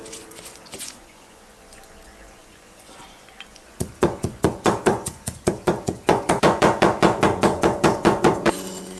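Chef's knife mincing salted shrimp on a cutting board: a rapid, even run of sharp chopping strokes, about five or six a second, starting about three and a half seconds in and lasting four to five seconds.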